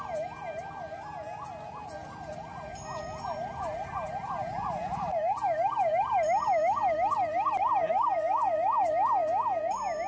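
Ambulance siren in a fast yelp, its pitch sweeping up and down about three times a second, growing louder about halfway through.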